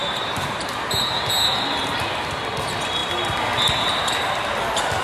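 Ball impacts from volleyball play on the surrounding courts of a large hall, many scattered thuds and smacks over a steady hall din, with a couple of high sneaker squeaks on the court floor about a second in and again near four seconds.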